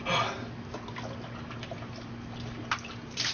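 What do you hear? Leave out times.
Water from a plastic bottle splashing and dripping as it is chugged and spilled, with several louder splashes, over a steady low hum.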